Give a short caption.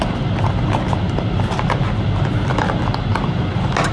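Cardboard packaging being handled.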